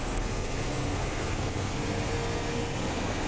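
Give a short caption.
Ashok Leyland bus's 160 hp turbocharged engine running at steady cruise, heard from the driver's cab as a constant low drone under a steady rush of road noise.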